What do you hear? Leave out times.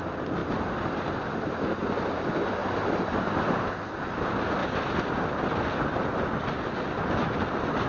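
Wind rushing over the microphone of a moving motorcycle, mixed with engine and road noise.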